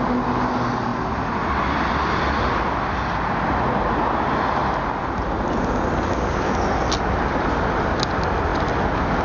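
Steady road traffic noise, an even rush of passing cars, with a few light clicks near the end.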